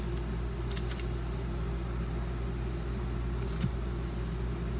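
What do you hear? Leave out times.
Steady low mechanical hum, like a fan or air conditioner running, with a few faint light clicks.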